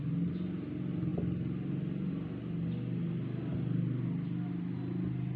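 A motor vehicle engine running steadily, a low hum that sets in at the start and holds at an even level.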